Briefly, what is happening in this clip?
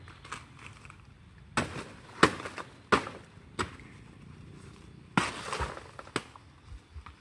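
Dry banana leaves and stalks crackling and snapping as they are handled and stepped on.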